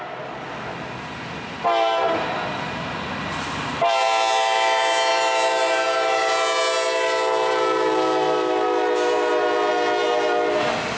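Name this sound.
freight train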